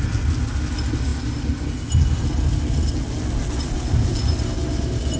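Deep, steady low rumble of a dark-ambient horror drone, swelling a little now and then, with faint thin high tones above it.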